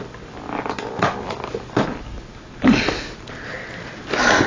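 Hard clear-plastic clamshell packaging being forced open by hand: two sharp snaps of the plastic about a second and a half and one and a half seconds in, then two longer rough rustles.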